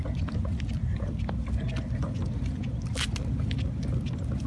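Walking on an asphalt street with a handheld phone: a steady low rumble of handling noise, with scattered light clicks and taps and one sharper click about three seconds in.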